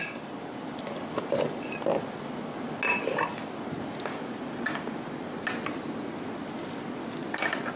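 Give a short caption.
Spoon scraping and knocking against a saucepan and a plastic bowl as thick pizza sauce is spooned from one to the other.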